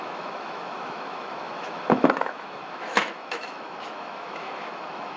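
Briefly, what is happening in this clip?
Gas torch flame of a Giraud case annealer hissing steadily.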